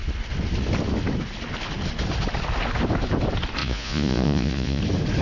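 Mountain bike ridden down a rough trail: wind buffeting the camera microphone, with the rattles and knocks of the bike going over the ground.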